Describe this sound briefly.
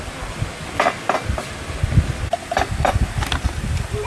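Scattered clicks and light knocks of hard plastic and metal being handled as a Ryobi string trimmer's small engine is worked loose from its plastic housing.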